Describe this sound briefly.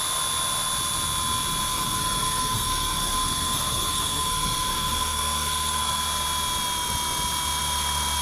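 WLToys V912 RC helicopter's electric motors whining steadily, heard up close from the camera slung beneath it, with a low rumble that comes and goes.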